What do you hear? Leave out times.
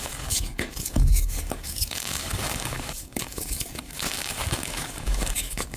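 Hands crushing and crumbling blocks of dyed gym chalk into powder: a gritty crumbling hiss broken by irregular sharp crunches and snaps as pieces break apart.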